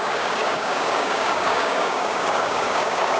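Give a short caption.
Helicopter rotor and engine noise: a loud, steady roar that does not change.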